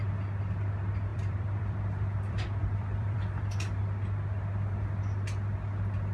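Steady low hum of a passenger train heard from inside the carriage, with a few faint clicks.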